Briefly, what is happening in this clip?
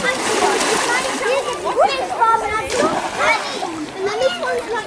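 Water splashing in a swimming pool as people swim and wade, with children's voices calling out and chattering throughout.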